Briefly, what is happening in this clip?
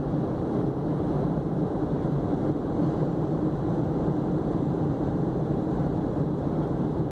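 Steady cabin noise inside a jet airliner on its landing approach: the wing-mounted turbofan engine and rushing air make a constant, even drone with a low hum.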